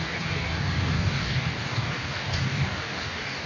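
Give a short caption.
Steady rain falling.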